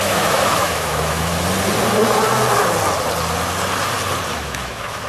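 Jeep Cherokee XJ's 2.5 turbodiesel engine revving, its pitch rising and falling, as the vehicle drives through slush and muddy water with the tyres throwing up spray. The engine sound fades near the end as the vehicle pulls away.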